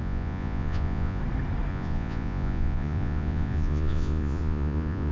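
Steady low rumble of a 2025 Kia Sportage being driven, its tyre and road noise and 2.5-litre four-cylinder engine heard from inside the cabin.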